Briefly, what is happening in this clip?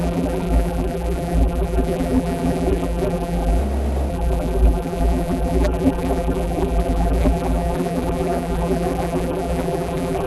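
C-130 Hercules' four turboprop engines at takeoff power, heard from inside the cockpit: a loud, steady propeller drone with a deep hum through the takeoff roll, liftoff and banking climb.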